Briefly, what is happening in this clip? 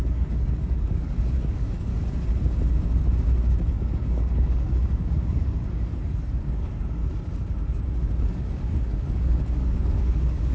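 Steady low rumble of a car driving on a paved road, heard from inside the car: tyre and road noise with the engine underneath.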